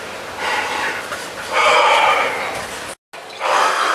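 A young man's heavy sighs and breaths out: two long exhales, the second and louder about two seconds in, then a moment of dead silence just after three seconds and a further faint breath. The sighs are exasperated, with his hand pressed to his forehead.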